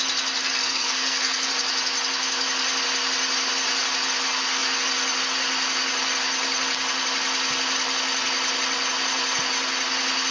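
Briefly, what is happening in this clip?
Metal lathe running while a carbide insert takes a 60-thousandths-deep roughing cut along a round bar: a steady machine whine with the hiss of the cut throughout.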